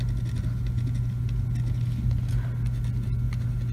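Pen drawing short dashed lines on a paper worksheet: a series of faint, quick scratching strokes over a steady low hum.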